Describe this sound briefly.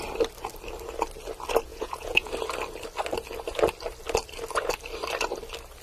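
Crisp, sauce-glazed fried chicken drumstick being bitten and chewed close to the microphone: dense crunching and chewing.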